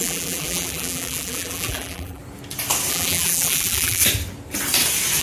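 Small radio-controlled toy car's electric motor and gears whirring as it drives, louder for a second or so past the middle, with two brief pauses.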